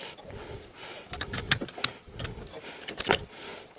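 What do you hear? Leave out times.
Irregular metallic clicks, knocks and scrapes as a car alternator is worked by hand into its mounting lug and bracket.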